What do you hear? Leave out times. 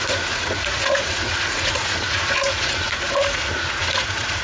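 Sliced artichokes frying in olive oil with a splash of water in a frying pan: a steady sizzle with scattered crackles and pops. A few loud knocks stand out.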